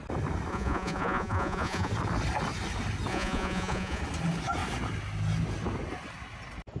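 Jeep Wrangler Rubicon's engine pulling steadily at low revs as it crawls up steep slickrock, with a low rumble of tyres and wind noise.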